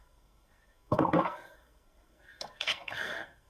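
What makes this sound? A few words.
wig stand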